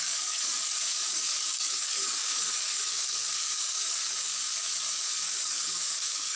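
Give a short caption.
Fish curry sizzling in a pot of oily masala gravy on the stove, a steady hiss.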